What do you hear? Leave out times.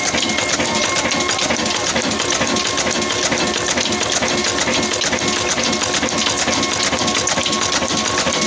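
Old 26 HP black desi stationary engine with a big flywheel running steadily under load, driving a chakki flour mill: a loud, dense, fast mechanical clatter with a steady high whine over it.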